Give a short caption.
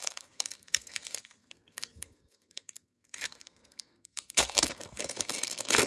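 Foil wrapper of a Pokémon TCG booster pack crinkling and being torn open by hand, in two spells of crackling.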